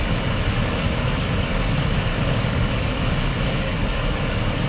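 Steady low noise inside a moving four-wheel-drive vehicle's cabin: engine and tyres running on a snow-covered road.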